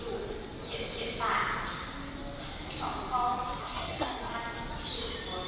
Douliu Station, Yunlin County - Walk into the station
Walk into the station, Traffic sound, In the station hall, Station Message Broadcast